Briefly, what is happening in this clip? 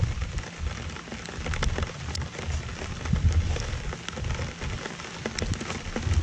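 Rain pattering on the boat and the camera, with many sharp drop clicks over a steady hiss and an uneven low rumble.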